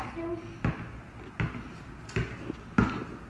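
A short voice sound at the start, then four sharp thuds, evenly spaced about three-quarters of a second apart.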